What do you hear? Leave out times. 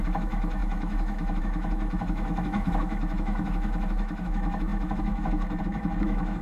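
Seven-and-a-quarter-inch gauge miniature locomotive running along the track: a steady, rapid mechanical clatter over a constant low hum, with wheels clicking on the rails.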